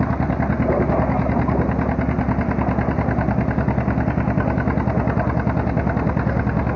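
Antique John Deere two-cylinder tractor engine working hard under load as it drags a pulling sled, its exhaust popping in a fast, even beat.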